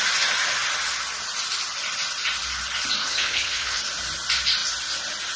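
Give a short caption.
Baking soda solution fizzing in a glass as it reacts with added vinegar.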